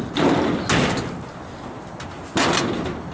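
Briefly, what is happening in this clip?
Sheet-metal shed door rattling and banging in a series of sharp knocks, about five, as it is pulled at against its lock.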